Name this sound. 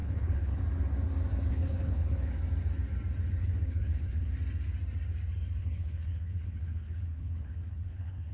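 passenger train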